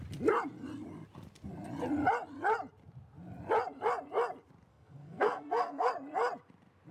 schadeland - auf der straße
Produktion: Deutschlandradio Kultur/Norddeutscher Rundfunk 2009